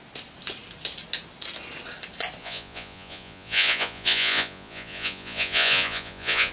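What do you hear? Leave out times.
Paper-and-foil sachet of an estrogen patch being torn open and handled.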